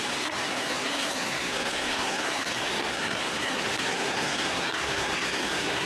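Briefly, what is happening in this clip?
Steady rain falling, with scattered sharp drop ticks.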